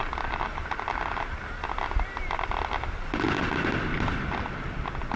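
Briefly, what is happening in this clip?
Aerial fireworks shells bursting in quick succession: a steady string of bangs and crackles.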